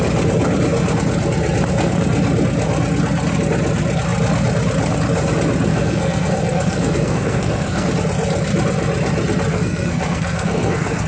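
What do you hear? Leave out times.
Small wooden river boat's engine running steadily at cruising speed, loud and even with a fast, regular pulse.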